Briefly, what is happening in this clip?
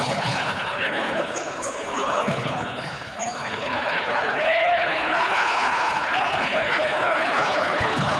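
Many young people's voices chattering and calling out together, echoing in a large sports hall, with a ball thudding on the court floor several times.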